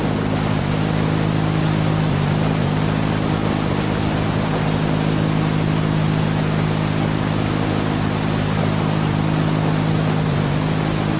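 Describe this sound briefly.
Steady hiss with a low, even electrical hum: the noise floor of an old analogue recording with nothing on it.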